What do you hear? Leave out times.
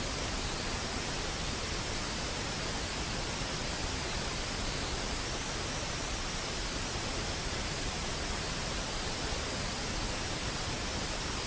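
Loud, steady hiss of static-like noise spread evenly from low to high pitch, with no other sound.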